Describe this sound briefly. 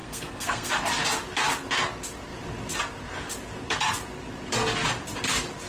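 Kitchen clatter from a baking tray being handled: a dozen or so separate knocks and clicks.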